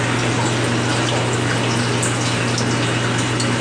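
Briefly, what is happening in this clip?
Aquarium water circulating: a steady wash of running water over a constant low pump hum.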